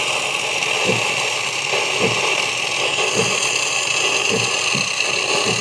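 Crossland CC1 espresso machine's steam wand purging condensation into the drip tray: a steady hiss of steam with a soft low thump about once a second. The thumping comes from the thermoblock making steam on the fly.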